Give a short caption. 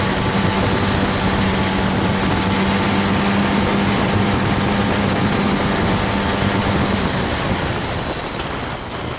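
Motorcycle engine running while riding, with a haze of wind and road noise. It holds a steady note, eases off with falling pitch.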